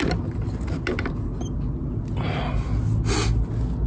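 Handling and movement noise as someone settles by a motorcycle's rear wheel: a sharp knock just after the start, a smaller click about a second in, then two short rustles later on.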